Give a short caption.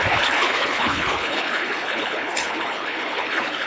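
Water of a stream running steadily, a continuous even rush with a few faint ticks.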